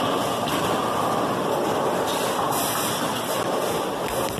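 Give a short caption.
Bowling-alley noise: a steady rumble of bowling balls rolling down the lanes.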